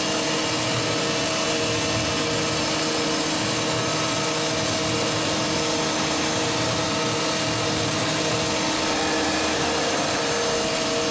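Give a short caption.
1989 Fadal VMC 6030 vertical machining center running under power: a steady machine noise of motors, pumps and fans with several held tones.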